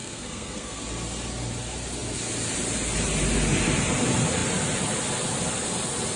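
A car driving through floodwater: a low engine hum under the hiss and splash of tyres throwing up water, swelling to its loudest about halfway through.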